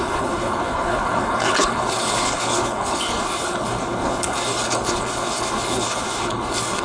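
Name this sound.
click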